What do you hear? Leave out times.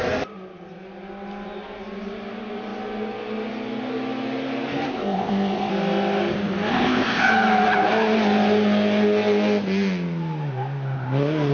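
Peugeot 106 hill-climb race car's engine pulling hard uphill, its note climbing steadily as it comes closer.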